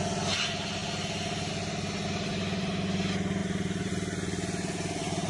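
An engine idling steadily, an even low hum with a fast regular beat that does not change in pitch or level.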